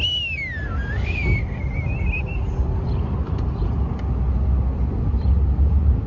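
A long whistle: one tone that falls steeply, then rises again and wavers before stopping, about two and a half seconds in all, over a steady low rumble.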